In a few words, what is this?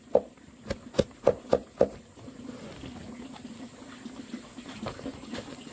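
knife chopping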